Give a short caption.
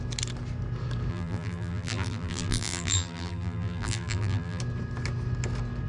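Irregular metallic clicks and clinks of a 10 mm socket on an extension working the oil-screen bolt on a 2022 Yamaha YZ450F's engine.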